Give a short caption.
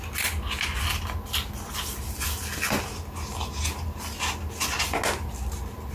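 Origami paper being folded and pressed into shape by hand: irregular crisp crinkles and crease snaps with soft rustling between them.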